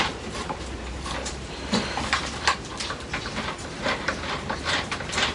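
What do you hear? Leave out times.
Scattered light clicks and taps from handling a line trimmer's plastic edger attachment and shaft.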